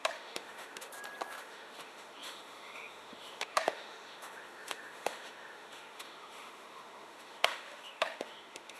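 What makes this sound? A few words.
softball practice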